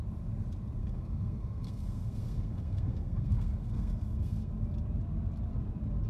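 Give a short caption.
Car driving, heard from inside the cabin.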